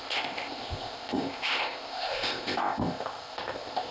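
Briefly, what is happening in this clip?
Irregular clinks and knocks of stainless steel dog food bowls on a wooden floor, mixed with dogs moving about.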